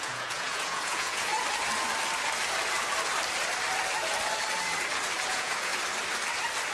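Theatre audience applauding steadily, with a few faint voices or calls heard through the clapping.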